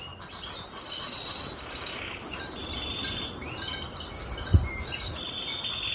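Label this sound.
bird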